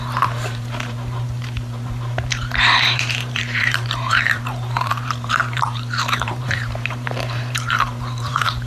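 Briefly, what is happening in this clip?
Close-miked mouth sounds of a candy cane being sucked and chewed: scattered wet clicks and smacks over a steady low hum.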